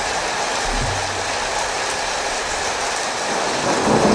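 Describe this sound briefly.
Thunderstorm.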